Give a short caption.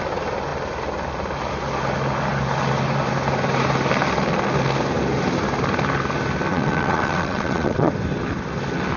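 Eurocopter Écureuil helicopter flying in low and settling onto the field: a steady beat of main rotor blades over a continuous turbine rush.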